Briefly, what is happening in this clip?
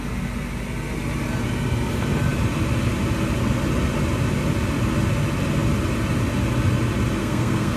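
The newly installed replacement draft inducer motor of a 2003 Carrier gas furnace is running at start-up with a steady hum. It runs smoothly on its new bearings, without clanking, and is the first stage of the furnace's ignition sequence.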